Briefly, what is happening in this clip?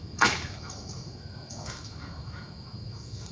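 Machete blows striking bamboo and brush.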